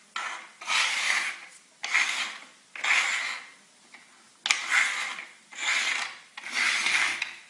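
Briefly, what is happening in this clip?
Small upturned shells being slid and shuffled across a wooden tabletop.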